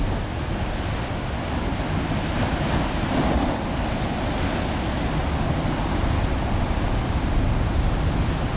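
Ocean surf breaking against a rocky shoreline, a continuous rushing wash of waves with no let-up.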